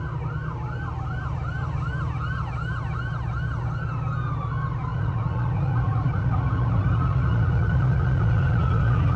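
Emergency vehicle siren in a fast yelp, about three rising-and-falling sweeps a second, with a second, slower siren tone falling behind it. Under it runs a heavy vehicle engine's low rumble that grows louder toward the end.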